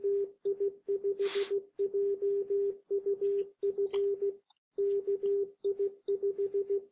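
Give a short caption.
Yaesu FT-991A transceiver's CW sidetone: a single steady tone keyed on and off in Morse code, sending the CQ call 'CQ CQ de KI5JUF KI5JUF PSE K' from a DM780 macro.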